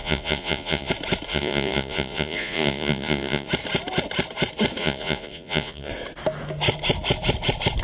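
Airsoft electric rifles (AEGs) firing long full-auto bursts: a rapid, even stream of sharp clicks with a short break a little after five and a half seconds in.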